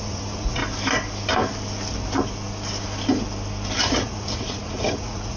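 A handful of scattered light clicks and taps from a wire mesh skimmer knocking against the kadai and the metal plate as fried onion bhajis are lifted out and set down, over a faint steady hiss.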